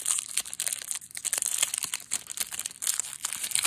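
Foil trading-card booster pack wrapper crinkling and crackling as it is handled, an irregular run of sharp crackles.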